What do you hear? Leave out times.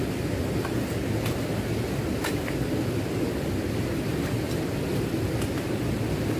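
Steady rushing noise with a few short sharp clicks.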